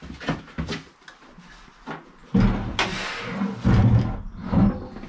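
Heavy cast-iron turret top of a Bridgeport milling machine being shoved by hand and seated onto its turret: a series of knocks and clunks with metal sliding on metal, loudest about two and a half seconds in and again near the end.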